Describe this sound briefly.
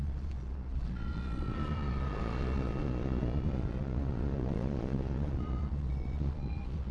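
Wind noise on the microphone of a paragliding pilot in flight, with a variometer sounding over it.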